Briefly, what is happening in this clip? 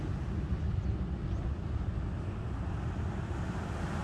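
Ocean surf breaking and washing up a sandy beach, a steady rushing wash with wind rumbling on the microphone.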